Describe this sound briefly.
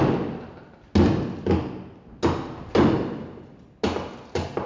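Meat cleaver chopping block ice on a wooden floor.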